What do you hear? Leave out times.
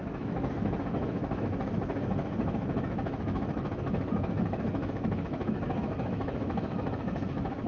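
Brienz Rothorn Railway rack steam locomotive setting off and pushing its coaches uphill.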